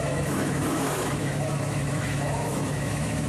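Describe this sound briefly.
Two drag-race cars' engines idling at the strip.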